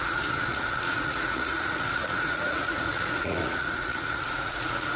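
Steady machine hum with a fast, even ticking, about four to five ticks a second, and a single thump about three and a half seconds in.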